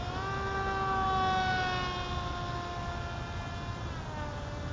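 Electric motor and propeller of an Assassin flying-wing RC plane in flight, a faint buzzing whine. Its pitch steps up a little under a second in, sags slowly, and drops again near the end.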